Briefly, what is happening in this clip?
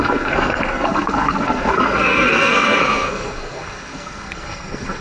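Scuba diver breathing through an Aqua Lung Titan regulator: an inhale through the regulator.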